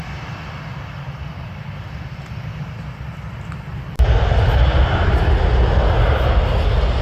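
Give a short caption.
Ryanair Boeing 737's jet engines: a steady low rumble.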